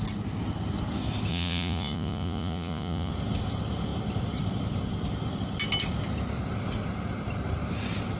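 Metal tools clinking on a car wheel as a flat tyre is changed by hand: a few sharp, ringing metallic clinks, the loudest just after the start, over a steady low rumble.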